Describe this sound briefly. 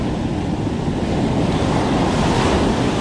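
Ocean surf breaking and washing up a sandy beach: a steady rush, with heavy wind noise buffeting the microphone.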